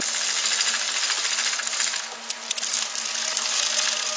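Shimano Stella SW 18000 spinning reel being cranked as braided line is wound onto its spool through a cloth: a steady, fine rattling tick of the turning reel and the line rubbing. A faint falling whine comes in near the end.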